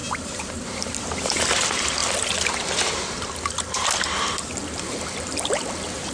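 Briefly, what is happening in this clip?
Soft water sloshing with a few faint splashes from wading slowly through a shallow, silt-bottomed pond.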